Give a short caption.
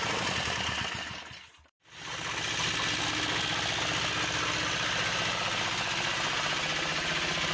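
Greaves 5 HP single-cylinder diesel engine of a concrete needle vibrator running steadily with a loud, even clatter.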